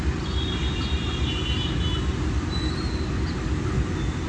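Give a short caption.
Pakistan Railways diesel-electric locomotive running as it pulls the train out of the station: a steady low rumble.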